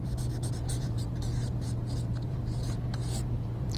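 Marker writing on a paper flip-chart pad: a quick run of short strokes that stops about three and a half seconds in, over a steady low hum.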